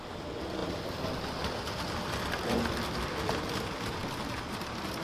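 LEGO trains running over plastic track: a steady rattle with many faint clicks, over the general noise of a large hall.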